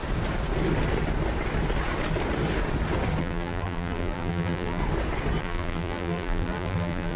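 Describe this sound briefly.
Loud, steady, echoing din of a large crowd filling a multi-storey mall atrium during an earthquake, with a deep rumble underneath and no single voice standing out.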